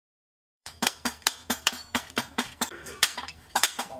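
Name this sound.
knife handle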